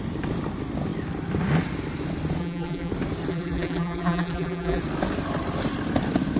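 Trials motorcycle engine running at low revs as the bike picks its way over rock, with a brief rise in revs about one and a half seconds in.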